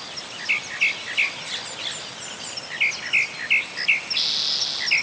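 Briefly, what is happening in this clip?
Birds calling: runs of quick repeated chirps and short rising-and-falling whistled notes, with a few brief hissing buzzes between them.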